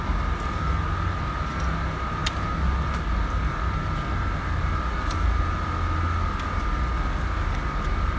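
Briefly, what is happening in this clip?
A steady low hum with a thin steady whine inside a car's cabin, with scattered light clicks and rattles of a car key being handled.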